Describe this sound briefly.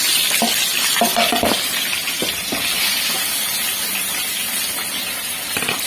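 Marinated chicken pieces sizzling in shallow oil in a frying pan, the sizzle slowly fading.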